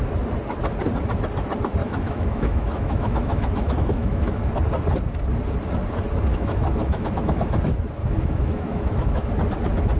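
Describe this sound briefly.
Upholstery shears cutting through leather hide, a run of snips and clicks with a couple of sharper clicks, over a low steady rumble.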